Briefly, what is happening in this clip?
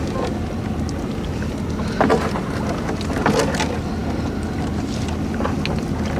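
A gill net being hauled by hand out of the river over the side of a small wooden boat, with intermittent splashes and dripping water as the wet mesh comes aboard. Under it runs a steady low hum.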